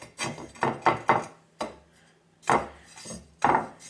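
Wood-look plank tile rocking on an uneven subfloor as a hand presses on it, clacking down in a string of sharp, irregular knocks. The rocking shows a high spot or bend in the floor that needs building up with compound.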